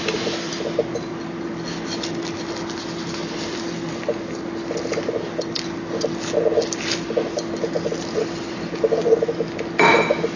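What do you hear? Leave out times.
Metal knife blade clinking against a ceramic plate.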